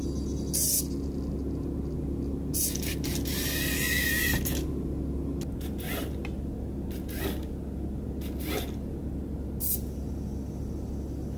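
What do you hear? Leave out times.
Small robot car's electric gear motors running with a steady hum whose pitch shifts a couple of times, with scattered sharp clicks and knocks and two short hisses.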